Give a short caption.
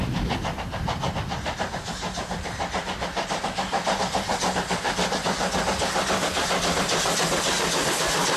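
Class 41 2-8-2 steam locomotive 41 1150 pulling a train away, its exhaust chuffing in a steady rhythm that grows louder as it comes close and passes.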